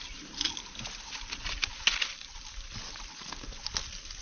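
Leaves and twigs of a phak wan tree rustling and crackling, with irregular sharp clicks and snaps, as hands reach into the branches and pick off flower clusters.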